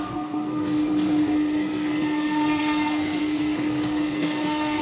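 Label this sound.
CNC router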